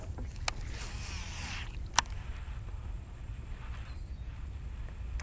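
Fishing with a baitcasting rod and reel from a small boat: a brief rushing hiss about half a second in and a few sharp clicks, over a steady low rumble.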